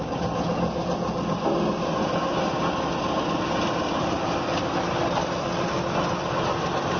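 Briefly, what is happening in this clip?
Astec ProSizer 3600 portable plant crushing recycled asphalt pavement. Its horizontal-shaft impact crusher, vibrating feeder, high-frequency screen and conveyors run together as a steady, unbroken mechanical din.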